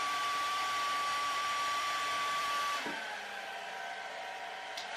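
Handheld hair dryer blowing with a steady high whine; about three seconds in it drops to a quieter, lower-pitched whine.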